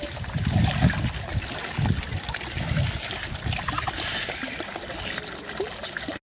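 Pond water sloshing and trickling as capybaras swim and roll over one another, with a few dull low splashes in the first half. The sound stops abruptly near the end.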